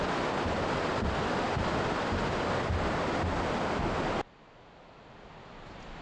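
Steady rush of a fast-flowing river, with footsteps on the trail about every half second. About four and a half seconds in, the sound cuts off suddenly to a much quieter stretch where faint steps and rustling slowly grow louder.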